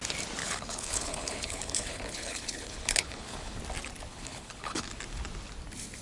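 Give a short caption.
A hooked crucian carp splashing and dripping water as it is played and lifted out on a float rod, mixed with sharp clicks and rustles of handling.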